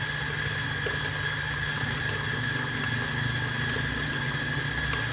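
Electric stand mixer running steadily at high speed, a constant motor hum with a steady whine, its paddle beating butter and sugar to cream them.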